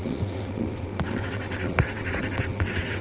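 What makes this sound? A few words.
stylus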